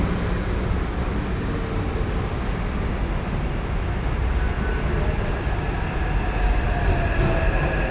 Qiyan Station, Taipei - Platform
Platform, Sony PCM D50 + Soundman OKM II
北投區, 台北市 (Taipei City), 中華民國, 4 June 2013